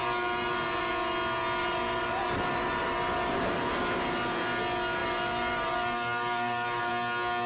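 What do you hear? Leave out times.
Ship's horns sounding one long, loud, steady blast, several pitches at once, as ships salute a launch.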